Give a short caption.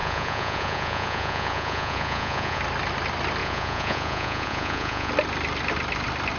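Fordson Super Dexta tractor's three-cylinder diesel engine running steadily while working a two-furrow plough, with a few faint clicks late on.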